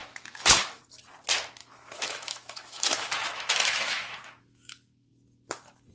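Protective plastic film being peeled off a new tablet: a few sharp crackling snaps, then a longer crinkling rustle. It goes quiet about 4.5 s in, with one click about a second later.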